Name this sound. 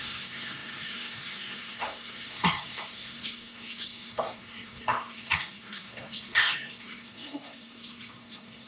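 frying pan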